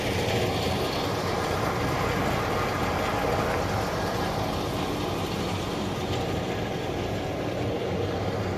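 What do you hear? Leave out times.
Machinery running steadily with a rattling clatter, while water pours from a pipe into a concrete tank.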